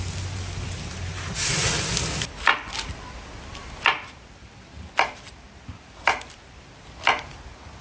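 Steak sizzling on a grill for the first two seconds or so. Then a chef's knife slicing a log of herb compound butter, each cut ending in a sharp knock, five in all about a second apart.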